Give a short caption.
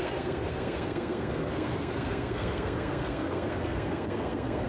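Double-stack container well cars of a freight train rolling past close by: a loud, steady rumble of steel wheels on rail, broken by scattered clicks.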